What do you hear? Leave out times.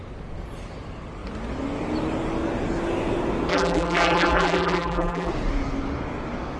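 Steady city street traffic.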